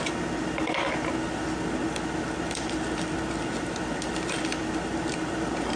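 A few light clicks and taps of clear ice pieces knocking together as they are fitted by hand, a small cluster about half a second in and single ticks later, over a faint steady hum.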